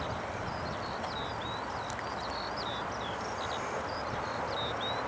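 A small bird singing a continuous run of short, high, quick chirps over a steady low background hiss of open-air noise.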